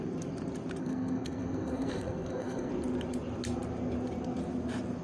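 Beaten raw eggs with chopped onion squished and stirred by hand in a steel bowl: a steady wet squelching and sloshing, with scattered light clicks and one sharper click a little past the middle.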